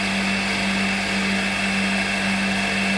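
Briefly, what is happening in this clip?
CNC milling machine spindle running steadily, with a high whine over a low hum, as a small sharp cutter is fed slowly into a metal part.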